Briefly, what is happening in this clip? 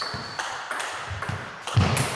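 Table tennis rallies: the plastic ball clicks in quick succession off the bats and the table, in runs broken by short pauses between points.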